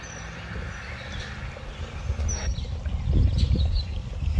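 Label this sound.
birds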